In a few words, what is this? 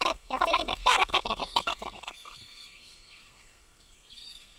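voice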